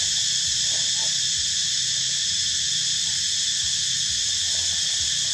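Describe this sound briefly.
Steady high-pitched droning of insects in the forest, a continuous chorus of several shrill tones that never changes.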